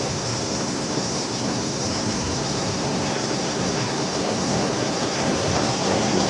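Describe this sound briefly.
Ocean surf breaking steadily on a sandy, rocky beach.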